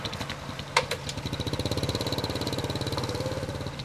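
Honda Wave motorcycle's small single-cylinder four-stroke engine running steadily as the bike pulls away, fading as it moves off. One sharp click about a second in.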